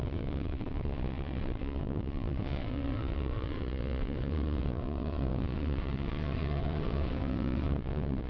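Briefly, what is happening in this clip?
Motorcycle engine running hard at highway speed under heavy wind rush, its pitch climbing and dropping several times as the rider accelerates.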